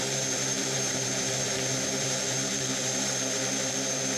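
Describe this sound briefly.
Hobbywing brushless drone motor spinning a red propeller on the bench.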